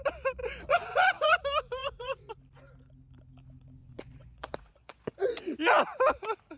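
Excited yelling and gasps from several young men reacting to a surprise, with a lull about two seconds in where a low steady hum and a few sharp clicks are heard, then another burst of exclamations near the end.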